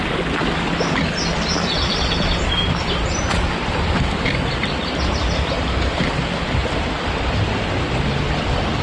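Steady rush of a creek's running water, with uneven wind rumble on the microphone. A small bird trills briefly near the start and again about five seconds in.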